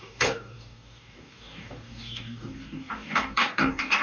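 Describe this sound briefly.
Clicks and knocks of a wood chipper's metal access panel and its latch being worked by hand.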